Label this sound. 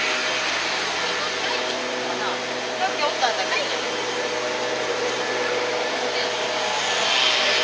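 machine hum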